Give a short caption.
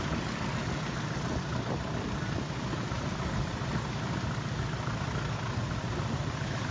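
Diesel-hauled heritage train running steadily, heard from an open carriage window: a constant low drone of the diesel locomotive's engine blended with the train's running noise.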